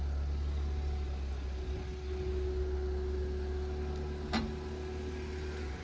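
A Hyundai sedan running at low speed as it backs itself out of a garage under remote control from the key fob, heard as a steady low hum with a steady mid-pitched tone over it. A single short click comes about four and a half seconds in.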